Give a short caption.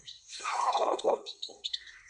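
Newly hatched chicks peeping, quick high cheeps in runs.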